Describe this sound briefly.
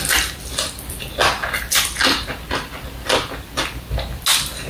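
Close-up eating sounds: a person slurping and chewing rice noodles in papaya salad, with short wet smacks and mouth clicks at irregular intervals.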